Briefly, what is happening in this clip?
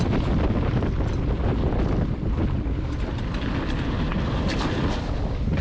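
Wind buffeting the microphone and the tyres of a full-suspension mountain bike rumbling over the trail on a fast descent, as a loud, continuous rush.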